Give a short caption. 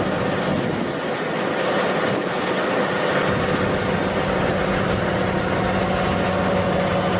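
Heavy corn-harvest machinery running at work: a John Deere 9780 CTS combine harvester unloading, a tractor-driven Stade corn mill, and a John Deere 7230R tractor with an overload trailer. A steady, loud engine drone with held tones that changes abruptly a few times as the sound moves from one machine to the next.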